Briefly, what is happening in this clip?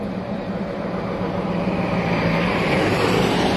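Road traffic on a bridge.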